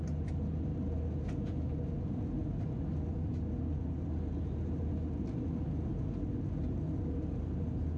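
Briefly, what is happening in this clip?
Airbus A320 cabin noise in flight: the jet engines and rushing air make a loud, steady, deep drone with a constant low hum, heard inside the cabin.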